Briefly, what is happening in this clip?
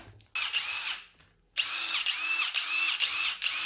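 Bosch GDX 18V-EC brushless impact driver run in the air with short trigger pulls.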